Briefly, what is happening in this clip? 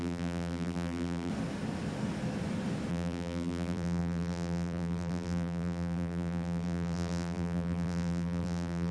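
Steady drone of factory machinery, loud and unbroken.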